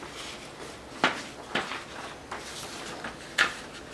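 Hands handling papers at a cardboard shipping box: soft rustling with three sharp taps, the first about a second in, the second half a second later, and the third near the end.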